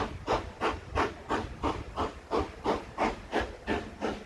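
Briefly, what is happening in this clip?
Ivatt Class 2MT tank steam locomotive working a train toward the listener.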